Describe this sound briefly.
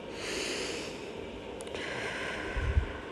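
A person breathing slowly and audibly, about four soft breaths.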